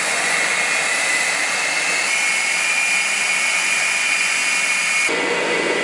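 Sukhoi Su-35 fighter's twin turbofan engines running at taxi power: a steady rushing noise with a high whine that steps up a little in pitch about one and a half seconds in. Near the end the sound changes abruptly to a lower, deeper whine.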